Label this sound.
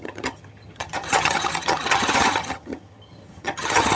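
sewing machine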